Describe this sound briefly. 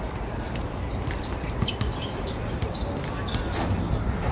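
Sounds of a football game on an outdoor hard court: scattered knocks of the ball being kicked and players' footsteps.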